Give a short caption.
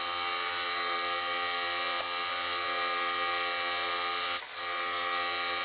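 A steady electric buzz, even and unbroken.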